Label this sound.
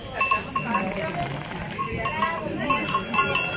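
sheep bell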